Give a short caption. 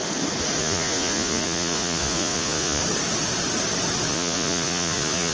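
Steady outdoor background hiss with no distinct events, brightest in a high band, over a light fluttering low rumble.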